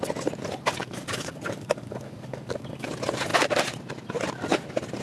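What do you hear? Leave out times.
Large fresh leaves rustling and crinkling as they are handled and pinned together with small twig pegs, in a faint run of small, sharp crackles and clicks.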